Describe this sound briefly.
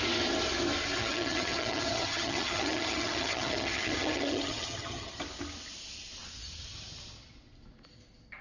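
Vintage Crane toilet with a chrome flushometer valve flushing.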